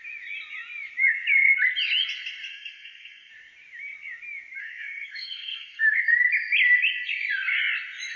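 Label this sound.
bird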